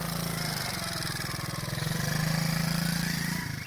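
Kazuma Falcon 90cc quad's small single-cylinder four-stroke engine running as the quad is ridden, swelling louder about two seconds in, then falling off sharply near the end.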